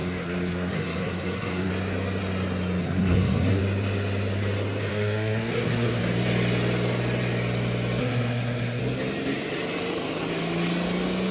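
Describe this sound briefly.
Compound-turbocharged 5.9 L Cummins diesel in a Dodge Ram pickup running under load on a chassis dyno.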